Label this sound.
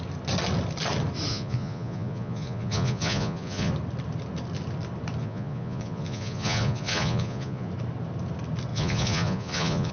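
card pack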